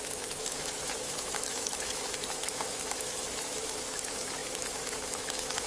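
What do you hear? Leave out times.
Flour-coated chicken breast slices deep-frying in hot oil in a pan: a steady sizzle full of small crackling pops, with a faint steady hum underneath.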